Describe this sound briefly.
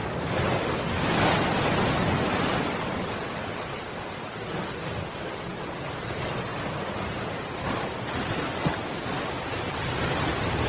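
Ocean surf breaking against a seawall.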